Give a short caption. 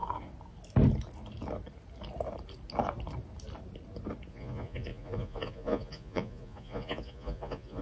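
Biting and chewing of a moist clay shell with a white paste filling, close to the microphone, made as fake eating that is not swallowed. Irregular bites and chews run throughout.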